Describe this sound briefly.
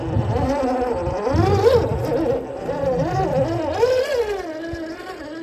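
Electric motor and gearbox of a scale RC rock crawler whining, the pitch rising and falling with the throttle as it climbs over rock.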